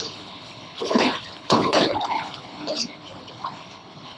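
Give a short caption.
A slotted metal spoon stirs and scrapes thick chicken curry in a metal cooking pot, clanking against the pot.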